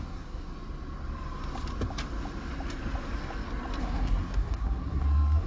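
Inside a parked car, the engine hums low and steady. A little over one and a half seconds in there is a click, followed by the car's indicator ticking evenly at about three ticks a second.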